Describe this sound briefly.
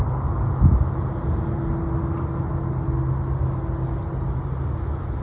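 Distant Norfolk Southern diesel freight locomotive, a steady low rumble with a steady hum.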